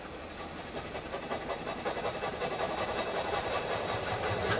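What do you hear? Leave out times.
Small milling machine plunging an end mill into the metal base of a surface grinder to cut a counterbore: the spindle runs with a steady high whine under a noisy cutting sound that grows louder as the cut goes deeper, a little chattery.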